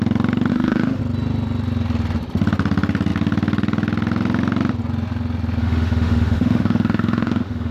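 Royal Enfield Electra 350 single-cylinder engine with a loud modified exhaust, pulling away in several stretches of rising revs. The revs drop back at each gear change or throttle lift, about four times.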